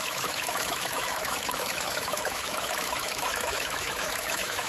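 Stream water running steadily down a small stainless-steel gold sluice box over its blue riffle mat, trickling and splashing. The flow is slow, not fast enough for the sluice to work at its best.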